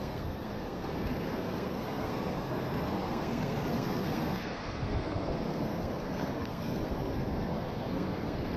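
Whitewater rapids rushing and splashing close around a kayak, a loud, steady roar of churning water.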